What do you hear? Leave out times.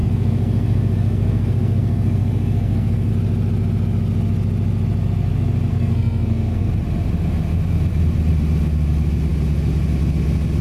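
Floatplane's piston engine and propeller running hard, heard from inside the cabin, as the plane speeds across the lake on its floats to take off.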